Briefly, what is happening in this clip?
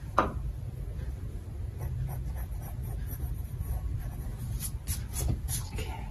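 Colored pencil strokes scratching on paper, faint and irregular.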